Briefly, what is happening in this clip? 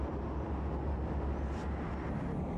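Highway traffic with heavy vehicles: a loud, steady low engine rumble from trucks and buses on the road.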